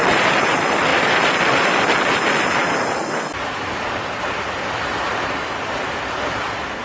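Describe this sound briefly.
Jet aircraft engines running on a carrier flight deck.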